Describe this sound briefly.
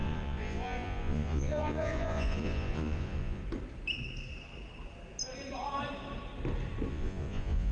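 A futsal ball being kicked and bouncing on a wooden hall floor, with a steady run of thuds, under players' indistinct shouts echoing around a large sports hall.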